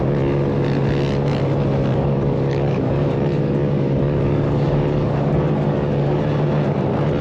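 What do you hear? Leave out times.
Sport quad engine running under way, revving up and falling back in pitch again and again with the throttle and gear changes. Other quad and dirt bike engines run alongside it, making a steady drone.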